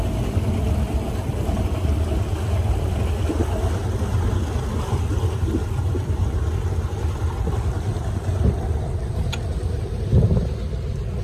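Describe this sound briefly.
A motorboat's engine running steadily under way: a continuous low rumble with rushing wind and water noise over it.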